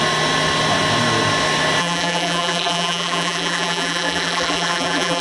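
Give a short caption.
Johnford SV24 vertical machining center's spindle running at a steady speed.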